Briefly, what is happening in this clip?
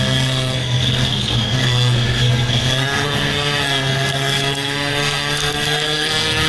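Race car engines running on track, heard from an engineless car being towed by chain.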